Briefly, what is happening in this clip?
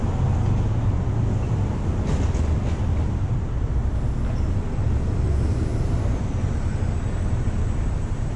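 Steady low rumble of idling traffic while stopped at an intersection.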